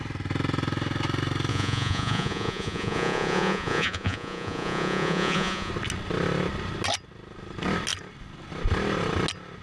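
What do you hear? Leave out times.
Dirt bike engine revving up and down as the bike works slowly along a rough, brushy trail. Many sharp knocks, clatters and scrapes break in throughout.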